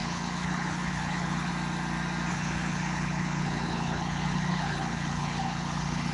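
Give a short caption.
Kubota Z726X zero-turn mower's engine running steadily together with its attached grass-catcher vacuum blower.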